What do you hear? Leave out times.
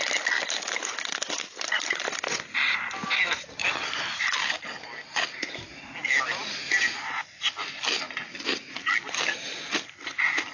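Spirit box sweeping through radio stations.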